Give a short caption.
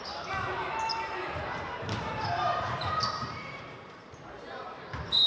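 Basketball game in a gymnasium: indistinct voices of players, coaches and spectators echoing in the hall, with a basketball bouncing on the hardwood floor.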